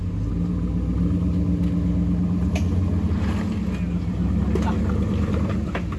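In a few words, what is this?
truck engine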